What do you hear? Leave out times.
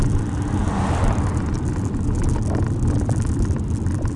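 Loud, steady low rumble of wind buffeting the microphone of a camera on a bicycle being ridden, mixed with the rattle of the bike over the trail and road surface.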